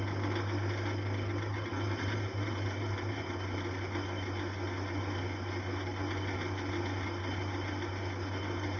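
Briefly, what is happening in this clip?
Small metalworking lathe running steadily, turning a model-engine flywheel while the tool takes a light facing skim across the side of its rim, with a steady hum and a high whine.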